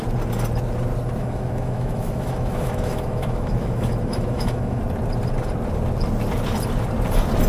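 Steady low engine and tyre rumble inside the cab of a moving Ford pickup, with small irregular knocks and rattles throughout.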